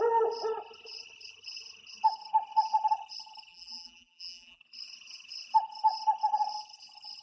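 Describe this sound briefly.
An owl calling.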